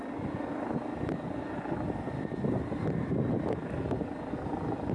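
Eurocopter EC135P2 police helicopter in flight, its twin turboshaft engines and rotors heard as a fluttering, continuous rumble.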